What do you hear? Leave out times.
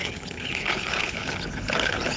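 Small child's bicycle being pedalled, its mechanism creaking and clicking in irregular squeaks.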